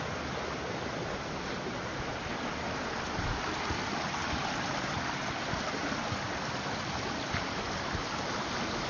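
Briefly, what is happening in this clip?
Creek water rushing steadily over rocks, an even unbroken hiss of running water.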